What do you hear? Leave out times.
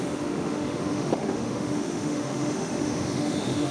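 Kärcher IVR-L 65/12-1 Tc industrial wet-and-dry vacuum cleaner running steadily: a constant rush of air with a steady hum, broken by a few brief knocks.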